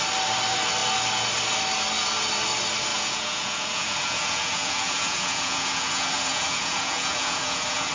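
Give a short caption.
Vertical band sawmill blade cutting lengthwise through a squared timber on the log carriage: a loud, steady sawing noise that dips briefly in loudness a couple of times.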